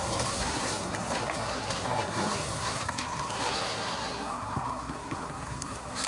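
Water sloshing and swishing in a plastic bucket as a hand stirs through 2 mm micro pellets soaking in it.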